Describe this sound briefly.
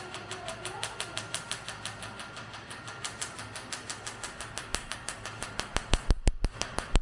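Tattoo-removal laser firing.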